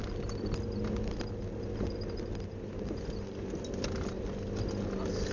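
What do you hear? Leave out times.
Jeep Cherokee XJ's 2.1-litre four-cylinder turbodiesel running under load, heard from inside the cabin, its note rising and falling with the throttle. The body and suspension knock and rattle over the rough track.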